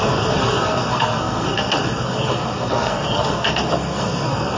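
A socket wrench turning the spring bolts of a Honda Unicorn's clutch pressure plate by hand, giving a few faint metallic clicks over steady background noise.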